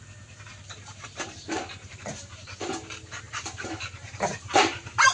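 A dog panting in quick, uneven breaths, getting louder toward the end.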